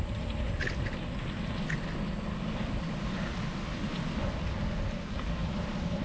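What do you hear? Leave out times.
Wind buffeting an action camera's microphone while cycling, with steady tyre and road noise and scattered small clicks and rattles from the bike.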